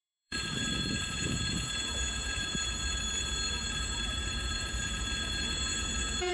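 A steady low rumble with a high whine from an approaching diesel train. About six seconds in, the TEP70 passenger diesel locomotive's horn starts, loud and held as one steady tone.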